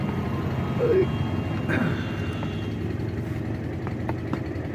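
A few light metal clicks as a socket bar is worked on the oil filter cap of a Piaggio Ape City engine, over a steady low rumble. A short squeak about a second in is the loudest sound.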